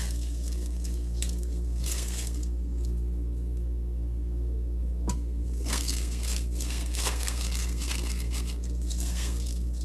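A disposable plastic glove crinkling and seasoned garlic chives rustling as handfuls are lifted and dropped into a glass container, in several short bursts over a steady low hum.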